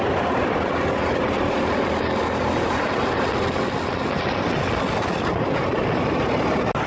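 Honda CD70 motorcycle under way, its small single-cylinder four-stroke engine running steadily as it rides along the road, mixed with the steady rush of riding.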